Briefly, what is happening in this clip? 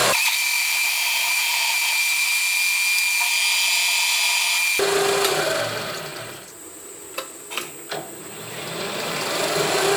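Milling-machine spindle driving a twist drill into round metal bar stock: a pilot hole, to be opened up with an 8.9 mm drill. It is a steady high whine with cutting hiss.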